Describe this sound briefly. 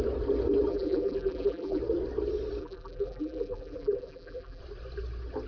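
Underwater in a pool: a scuba diver breathing through a regulator.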